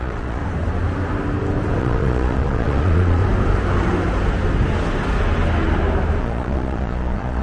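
A road vehicle driving past on a street: a low engine and tyre rumble that grows to its loudest about three seconds in, then fades, over steady street noise.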